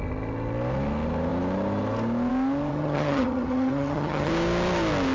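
Aston Martin DB11 AMR's 5.2-litre V12 exhaust note as the car accelerates away. The engine pitch climbs, drops at an upshift about three seconds in, and climbs again before fading near the end.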